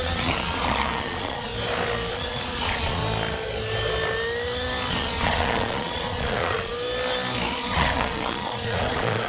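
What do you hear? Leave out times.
Radio-controlled 3D helicopter flying aerobatics: a steady rotor and motor tone whose pitch and loudness swell and dip again and again as the manoeuvres load the blades.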